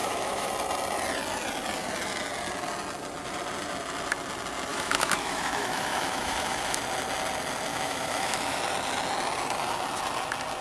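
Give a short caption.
Handheld propane torch burning steadily, a hissing flame playing on a steel axle tube to heat it before welding.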